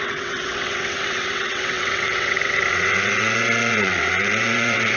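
Gas string trimmer's two-stroke engine running at idle, then throttled up about three seconds in, dipping briefly a second later and holding high again. Under it runs the steady hum of a shop vacuum.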